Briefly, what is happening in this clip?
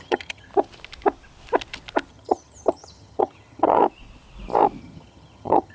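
Broody hen clucking to the chick beneath her.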